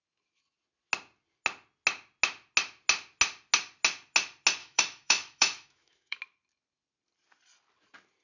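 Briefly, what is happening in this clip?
Blacksmith's hammer striking a hot iron ladle disc on an anvil, smoothing and thinning it.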